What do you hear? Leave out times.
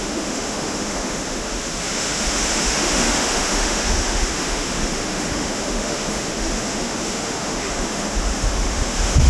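Small waves washing up a sandy beach.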